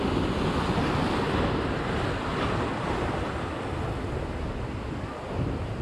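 Ocean surf breaking and washing over sand and around jetty rocks as a steady rush of water, with wind on the microphone.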